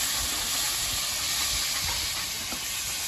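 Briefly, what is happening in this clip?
Pieces of tengra catfish frying in hot oil in a kadai, a steady sizzle, with a couple of light clicks as the spatula touches the pan.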